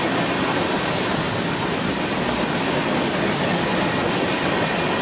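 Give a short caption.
Freight train of covered hopper cars rolling past, a loud, steady roar of steel wheels running on rail.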